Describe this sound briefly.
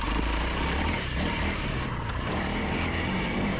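2022 Honda CRF300L's single-cylinder four-stroke engine running under power as the bike rides along a gravel trail, with a couple of brief sharp ticks.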